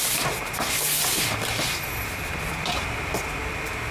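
Cardboard laptop box being handled and turned on a wooden tabletop: rubbing and rustling, with a few light knocks as it is set down and tapped.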